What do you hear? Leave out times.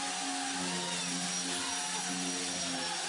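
Blade mCP X BL brushless micro collective-pitch RC helicopter in flight: a steady high-pitched motor whine and rotor buzz, its pitch wavering as the throttle and pitch change, with a few brief louder swells as it manoeuvres.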